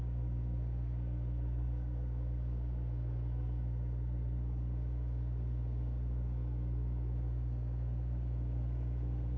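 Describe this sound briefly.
Vehicle engine idling steadily: a constant low hum that does not change in pitch or loudness.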